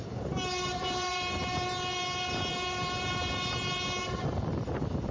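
Electric locomotive horn, the WAP-4 hauling the train, sounding one long steady blast of about four seconds, over the rumble and wheel clatter of the moving train.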